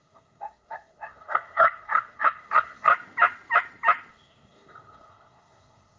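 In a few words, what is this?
wild turkey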